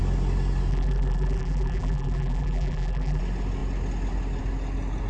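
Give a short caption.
A semi-truck's heavy diesel engine idling steadily with a deep, even hum.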